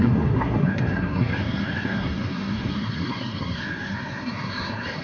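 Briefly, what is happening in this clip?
Radio-controlled toy dump truck driving, its small electric motor and gears whirring in short runs.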